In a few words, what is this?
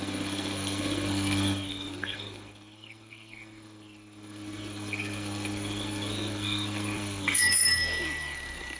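birds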